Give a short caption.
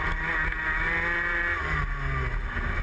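Rotax Max Senior 125cc two-stroke single-cylinder kart engine at racing speed, heard from on board: the revs climb on the straights and drop sharply under braking into corners, several times over.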